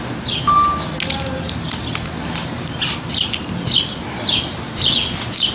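A small bird chirping over and over, a short, high, falling chirp about twice a second, with a few sharp clicks.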